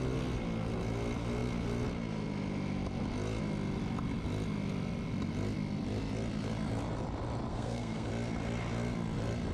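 Moped engine running while riding, its pitch rising and falling several times as the throttle is opened and eased off, with wind noise on the microphone.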